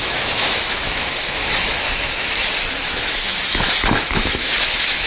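Ground compound feed pouring from a woven sack into a plastic bucket: a steady hiss, with a few short knocks about four seconds in.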